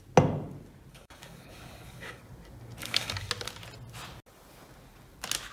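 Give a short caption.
Two knocks of a metal grease gun barrel being set down on a wooden workbench.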